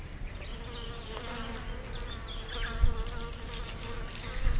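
A flying insect buzzing near the microphone, a steady hum that wavers slightly in pitch. Two low bumps, louder than the buzz, come about three seconds in and again near the end.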